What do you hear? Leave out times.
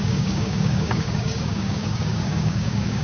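Steady low outdoor rumble with a few faint, short high ticks scattered through it.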